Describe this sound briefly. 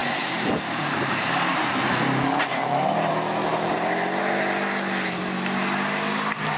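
Subaru Impreza rally car's flat-four engine running hard as the car passes at speed on a wet tarmac stage.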